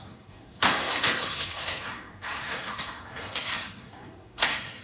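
Grocery packages being handled and disinfected by hand: irregular hissing, rustling bursts, a long one lasting over a second, then two short sharp ones near the end.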